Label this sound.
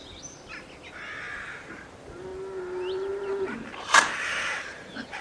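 bird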